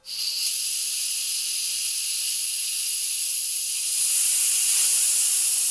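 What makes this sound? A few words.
keg relief valve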